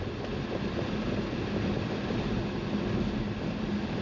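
Road, tyre and wind noise heard inside the cabin of a Volvo EX30 electric car driving at about 60 km/h, with a faint steady hum underneath.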